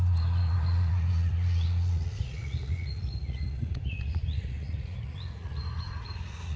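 Thurbo electric multiple-unit train passing with a steady low hum, which drops away about two and a half seconds in. Birds chirp repeatedly throughout with short rising calls.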